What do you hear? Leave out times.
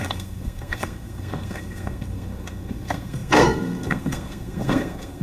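A puppy's claws ticking and scrabbling on a hardwood floor: scattered light clicks and knocks.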